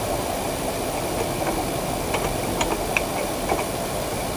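Computer keyboard keys clicking faintly several times as a word is typed, over a steady low background rumble.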